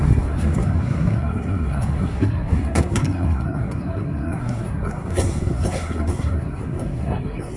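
Narrow-gauge toy train running along its track, heard from an open carriage doorway: a steady low rumble and rattle with a few sharp clicks, and voices murmuring in the background.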